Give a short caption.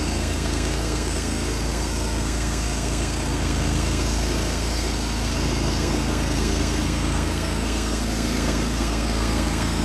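Norwood HD36v2 portable bandsaw mill's gas engine starts and idles with a low rumble.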